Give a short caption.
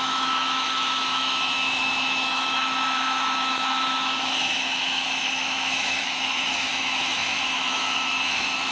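Hair dryer running steadily with a constant whine.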